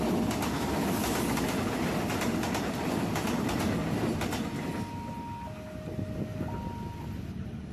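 A KRD diesel multiple-unit commuter train passes over the level crossing, its wheels clattering over the rail joints. The noise fades after about four and a half seconds. A two-tone crossing warning alarm sounds throughout, alternating between a low and a high tone of about a second each.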